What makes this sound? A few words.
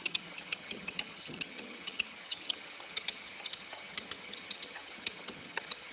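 ratchet strap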